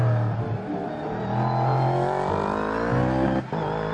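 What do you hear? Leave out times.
Sports-prototype race car's engine running at high revs on a circuit, its pitch climbing as it accelerates.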